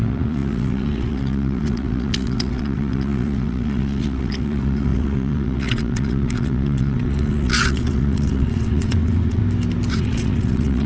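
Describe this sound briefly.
Scattered small metallic clicks and scrapes of a screwdriver driving screws into the side plate of a Johnson 100A spincast reel.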